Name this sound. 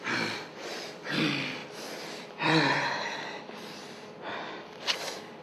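human breathing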